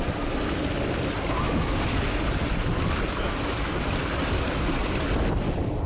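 Water rushing down an open water slide under a sliding rider, mixed with wind noise on the microphone: a loud, steady rush. The higher hiss drops away about five and a half seconds in.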